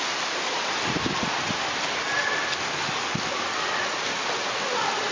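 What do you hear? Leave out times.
Cloudburst: heavy rain pouring down steadily onto the wet street.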